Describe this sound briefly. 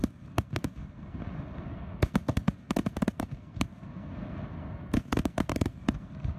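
Aerial fireworks display: shells bursting in quick succession with many sharp bangs.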